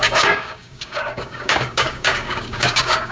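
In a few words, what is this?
baking pan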